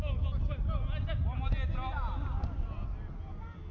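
Several people's voices calling out on a football pitch, distant and indistinct, over a steady low rumble.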